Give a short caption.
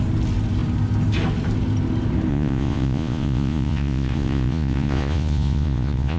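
Caterpillar excavator's diesel engine running steadily, heard from inside the cab as a strong, even low hum. Over it come occasional sharp knocks and a few brief rushes of noise as the bucket drags and drops gravel to spread driveway rock.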